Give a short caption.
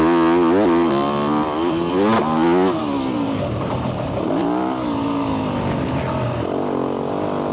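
Yamaha motocross bike's engine revving hard under acceleration, its pitch climbing and dropping again and again through the gears, with several long stretches held at high revs.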